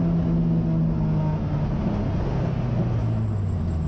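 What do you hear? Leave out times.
Race car engine heard from inside the cabin, running hard at high revs.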